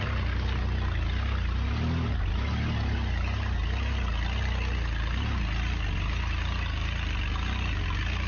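Four-wheel-drive SUV's engine running steadily at crawling speed over a rutted dirt track, with a heavy, steady low rumble.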